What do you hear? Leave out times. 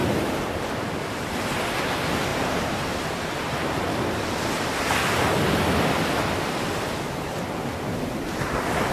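Ocean surf: waves breaking and washing in one after another, with a rush of wind.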